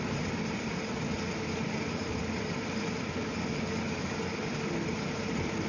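Steady whir and hum of an electric fan running, with one constant tone under an even rush of air.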